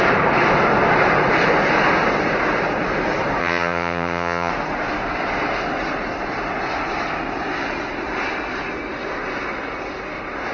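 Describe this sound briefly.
Jet airliner (Airbus A320) on its landing roll on a snowy runway.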